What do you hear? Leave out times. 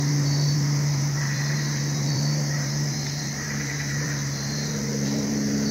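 Crickets chirping in a steady chorus.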